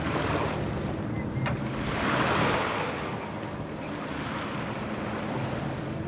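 Sea water rushing and swishing along a sailboat's bow as it moves through calm water, swelling loudest about two and a half seconds in, with wind buffeting the microphone and a steady low hum underneath.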